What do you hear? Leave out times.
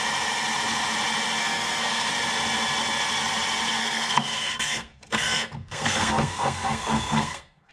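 Quarter-inch drill with a 1/8-inch bit running steadily, drilling pilot holes into the spot welds of car-body sheet metal.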